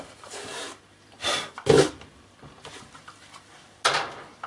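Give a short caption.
Handling noise: gloved hands rubbing and shifting a Marshall JCM 900 amplifier head's cabinet.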